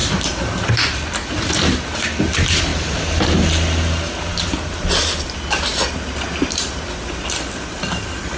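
Close-up eating sounds of someone eating rice with bare hands: scattered wet smacks and clicks of chewing and fingers at the mouth, mixed with fingers picking food off a plate. The loudest smack comes about three seconds in.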